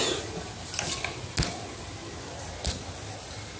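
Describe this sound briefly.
A series of about six sharp taps on a tablet's touchscreen at irregular spacing.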